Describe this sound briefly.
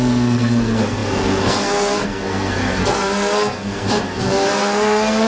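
1982 Mazda RX-7's rotary engine at racing speed, heard from inside the cockpit: its note climbs under hard acceleration and falls away under braking, over and over, with sudden drops in pitch at the gear changes.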